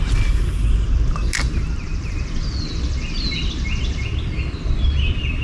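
Outdoor creek-side ambience: several birds giving short falling chirps over a low steady rumble, with one sharp click about one and a half seconds in.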